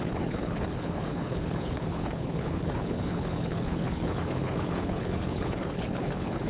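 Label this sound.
motorcycle engine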